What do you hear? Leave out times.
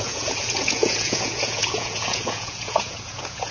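A goldendoodle moving about on creek-bank stones: scattered clicks and scrapes.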